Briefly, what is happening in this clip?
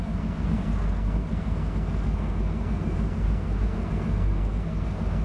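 Twin-turbo V8 of the F Bomb Camaro idling steadily, heard from inside the cabin, with no revving.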